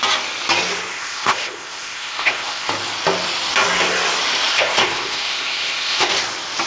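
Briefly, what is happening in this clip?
Sauce-coated chicken and vegetables sizzling on a hot Blackstone flat-top griddle. Metal spatulas scrape and clack against the steel top again and again as the food is tossed. The sauce poured onto the hot surface is what sizzles, and it draws the griddle's temperature down.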